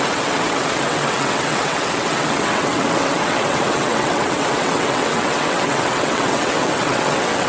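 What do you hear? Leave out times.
Twin T56 turboprop engines of an E-2 Hawkeye running with propellers turning: a loud, steady drone with several held tones over a continuous rushing hiss.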